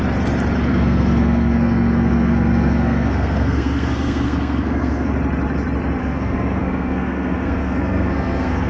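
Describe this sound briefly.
Double-decker bus engine running under the passengers on the upper deck as the bus moves in traffic.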